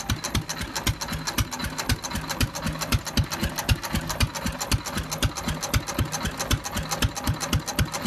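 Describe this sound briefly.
Fairbanks-Morse Z 1½ hp single-cylinder hit-and-miss stationary engine running, an even, rapid train of sharp knocks and clatter from its firing and valve gear.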